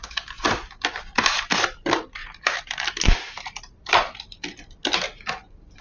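A replacement iPhone display being unpacked: cardboard box and clear plastic packaging rustling and crinkling in irregular bursts, with one sharp snap a little over two and a half seconds in.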